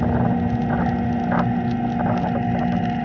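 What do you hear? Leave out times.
Underwater sound picked up by a submerged camera: dense crackling clicks over a steady hum.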